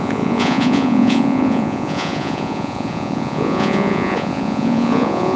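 Calves bawling at a branding: a low, drawn-out bawl near the start, then two higher, arching bawls in the second half, over a steady rushing background noise.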